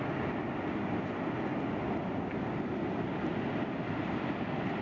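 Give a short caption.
Steady, even rushing noise in the open air, like distant rushing water or wind.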